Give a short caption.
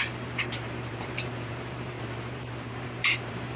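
Scattered small clicks and scratches.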